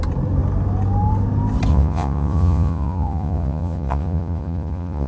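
Toyota Vigo pickup heard from inside the cab, the engine pulling under acceleration with a whine that rises slowly for about two and a half seconds, then falls away as the throttle is lifted.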